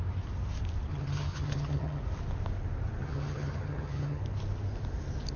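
Steady low drone of motor traffic, with a few faint ticks on top.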